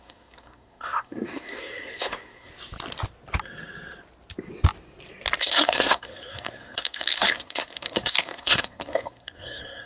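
Foil trading-card pack being torn open and its wrapper crinkled. The loudest tearing comes about five seconds in, followed by a quick run of sharp crinkles and clicks as the cards are pulled out and handled.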